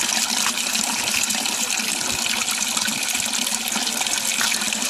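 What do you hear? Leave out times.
Spring water pouring steadily from a stone spout and splashing into a metal pan and onto the rocks below.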